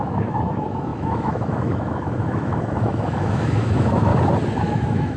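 A vehicle driving along a rough dirt road: steady engine and road noise, with a faint wavering whine that comes and goes.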